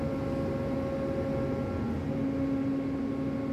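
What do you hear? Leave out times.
Steady drone of the ship's cargo crane machinery working a grab bucket in a hold of wheat, with a held mechanical hum.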